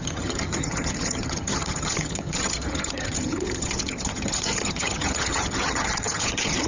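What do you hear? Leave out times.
Clear plastic zip bag crinkling and rustling as it is handled, with sharp clicks now and then.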